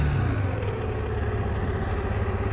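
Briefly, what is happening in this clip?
ATV engine running under load while being ridden, its pitch climbing and dropping repeatedly with the throttle.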